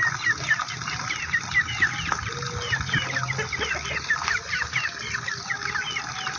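Birds chirping: a steady run of short, high, falling chirps, several a second.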